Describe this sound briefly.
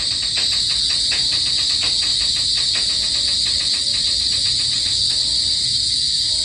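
Steady high-pitched chorus of insects shrilling.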